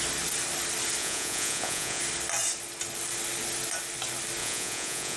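Onions with ginger-garlic paste and turmeric sizzling in hot oil in an iron kadai while a perforated metal ladle stirs them, scraping and knocking against the pan a few times.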